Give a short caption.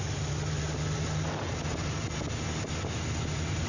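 Vehicle engine running steadily under way, with wind buffeting the microphone.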